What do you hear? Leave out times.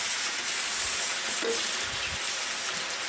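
Lit firework fuse sizzling with a steady hiss.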